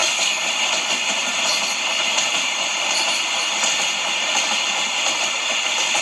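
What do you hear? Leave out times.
A steady, even hiss with a few faint constant tones and no distinct events.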